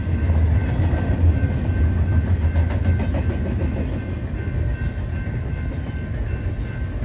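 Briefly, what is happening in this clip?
Double-stack intermodal container cars of a BNSF freight train rolling past.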